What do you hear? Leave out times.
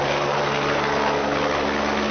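Agusta A109 twin-turbine helicopter lifting off and climbing away: a loud, steady rotor beat with a high turbine whine.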